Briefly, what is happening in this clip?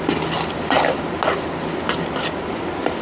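A wooden spatula knocks and scrapes against a steel wok as eel pieces and red chilies are stir-fried, over a steady frying hiss.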